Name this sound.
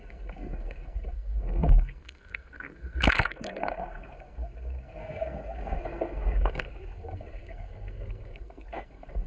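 water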